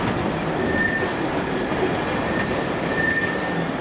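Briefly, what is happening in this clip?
A long freight train of mostly empty intermodal flat wagons rolling past with a steady rumble of wheels on rail.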